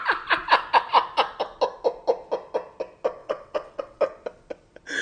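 A man laughing hard in one long fit: a fast run of high, falling laugh pulses, about four or five a second, that slows and fades away, with a short hiss near the end.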